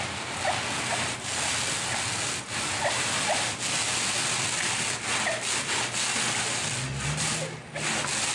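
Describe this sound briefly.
Small 4.5-inch thick-nap paint roller loaded with primer, rolled back and forth over a steel truck fender.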